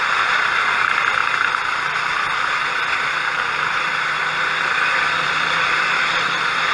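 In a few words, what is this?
motorcycle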